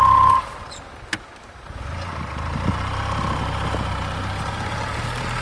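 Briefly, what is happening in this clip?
Belt-driven gas golf cart engine working to push the cart through deep snow.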